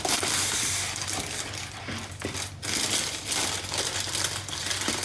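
Thin plastic bag of seed potatoes crinkling and rustling as hands rummage in it, in two bouts with a short lull in the middle.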